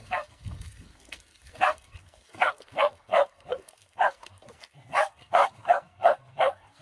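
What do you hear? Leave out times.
A dog yipping and barking in short, fairly high calls, about twenty of them in quick runs of three to five.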